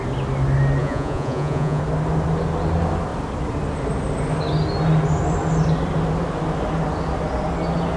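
Birds chirping now and then over a steady low hum.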